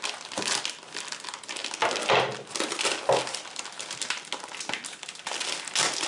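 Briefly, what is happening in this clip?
Clear plastic wrapping on a trading card pack crinkling and crackling as it is handled and pulled open. The crackles come in an irregular run.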